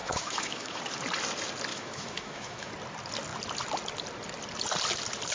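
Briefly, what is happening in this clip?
Water splashing as a hooked trout thrashes at the surface and is scooped into a landing net.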